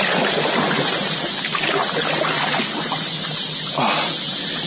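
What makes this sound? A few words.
kayak paddle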